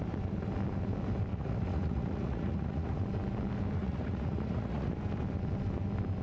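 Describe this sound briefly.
DJI Phantom 2 quadcopter's four motors and propellers humming, heard up close from on board.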